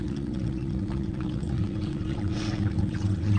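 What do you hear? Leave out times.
Bow-mounted electric trolling motor running with a steady, even whine and low hum, moving the boat.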